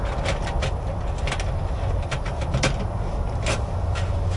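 Irregular sharp metallic clicks and taps, about eight of them, as a tool and fittings knock against the metal drum of a chicken plucker during assembly, over a low steady rumble.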